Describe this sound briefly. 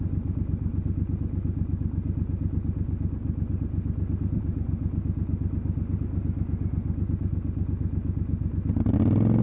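Triumph Scrambler 1200 XC's 1200 cc parallel-twin engine idling steadily with an even low beat.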